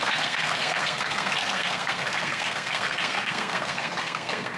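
Spectators applauding with a dense patter of hand claps that slowly dies away.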